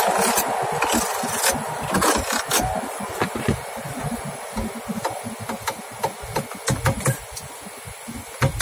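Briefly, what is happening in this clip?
Irregular faint clicks from the buttons and the turning Sound knob of a Volvo XC90 dashboard radio, over near silence, with no audio heard from the radio itself.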